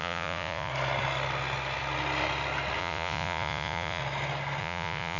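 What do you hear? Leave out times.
Diesel engines of a Komatsu mini excavator at work and a six-wheel dump truck beside it, running with a steady deep drone.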